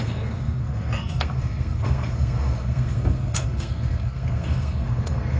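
Hot-water heating circulator pump running with a steady low hum, with a few light clicks of handling on the pipes over it.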